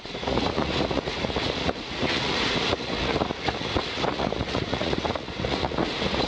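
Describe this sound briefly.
Passenger train running along the line, its wheels clattering steadily over the rails, heard from a carriage window.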